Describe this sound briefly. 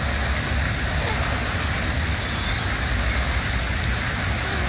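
Steady outdoor ambience: a low, wavering rumble and an even hiss.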